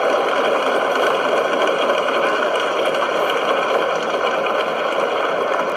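Sustained applause from a chamber full of legislators, even and unbroken, heard through a television's speaker.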